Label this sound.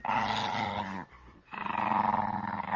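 dog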